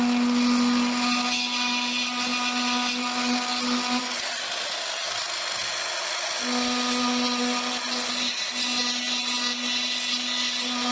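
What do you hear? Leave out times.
Handheld high-speed rotary tool running with a small cutting bit, grinding a slot into the composite wing skin. The steady motor whine and grinding hiss falter briefly several times as the bit bites.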